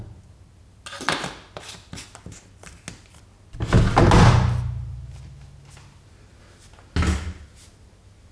Sound effects > Objects / House appliances
Washing machine HighOne 15min L-MKE600 front R-NT5 Rear
Subject : A15min cycle of my washing machine, a "wf 580 d w701t" by Highone. Date YMD : 2025 July 23 Location : Albi 81000 Tarn Occitanie France. Sennheiser MKE600 P48, no filter (1m infront of the washing machine). And a Rode NT5 placed at the back (top left side, if viewed from the front.) Weather : Processing : Trimmed and normalised in Audacity.